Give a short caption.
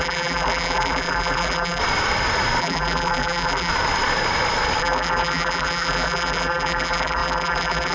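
Steady underwater ambient noise picked up by a camera in a waterproof housing, with a faint constant high-pitched tone and a few faint clicks.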